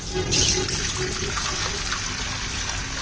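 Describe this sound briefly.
Water poured from a small vessel into a large, nearly empty aluminium cooking pot, trickling and splashing onto its bottom.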